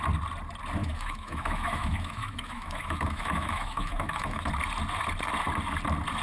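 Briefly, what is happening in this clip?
Water slapping and sloshing against a surf ski's hull under paddle strokes, heard through a deck-mounted camera, with irregular knocks and splashes.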